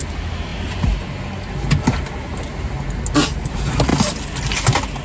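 Steady low hum inside a car, with a few short sharp clicks and rustles scattered through it.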